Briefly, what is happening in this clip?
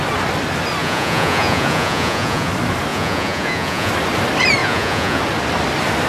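Rushing water like surf, a steady wash of noise that ebbs and swells slowly.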